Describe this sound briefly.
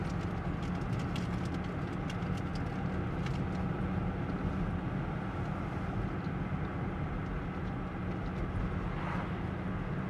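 Steady engine and tyre rumble of a car driving on a paved road, heard inside the cabin, with a few brief clicks here and there.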